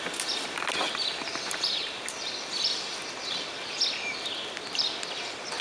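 Birds chirping and whistling, many short calls overlapping, with two sharp knocks, one about half a second in and one near the end.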